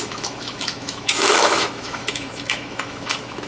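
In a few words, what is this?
slurping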